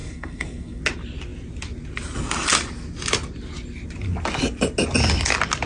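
Handling noise: a hanging card feature tag on a TV being flipped and rustled while the phone is moved about, a series of scattered clicks and rustles. There is one sharp click about two and a half seconds in and a denser patch of rustling near the end.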